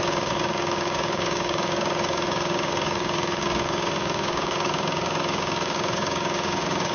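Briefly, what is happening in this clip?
Steady, unchanging mechanical whirr with a steady hum: the running noise of the film-transfer equipment, not the trains on screen, since regular 8mm film carries no sound.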